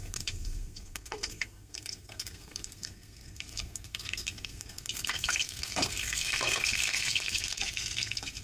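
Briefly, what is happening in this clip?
Spices sizzling and crackling in hot mustard oil in a kadhai as they are sautéed and stirred.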